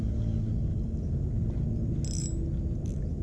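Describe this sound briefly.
Wind buffeting the action camera's microphone, a steady low rumble, with a few short clicks and crackles from handling the spinning rod and reel.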